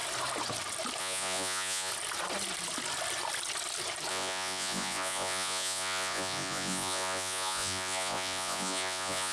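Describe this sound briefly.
Water pouring steadily out of a split banana-stem spout into a woven bamboo basket fish trap, splashing down onto the caught fish.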